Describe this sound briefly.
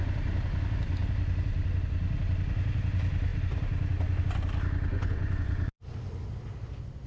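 Motorcycle engine running steadily under way, a low even drone.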